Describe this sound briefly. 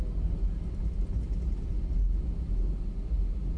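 Steady low rumble of a jet airliner taxiing, as heard inside the cabin beside the wing-mounted engine.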